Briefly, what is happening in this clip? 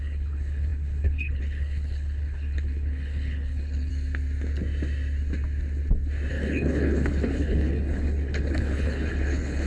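Steady low drone of a fire engine's pump running.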